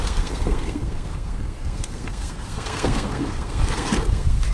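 Water splashing and lapping against a sailing kayak's hull as it cuts through small waves, with wind buffeting the microphone. A single knock near the end.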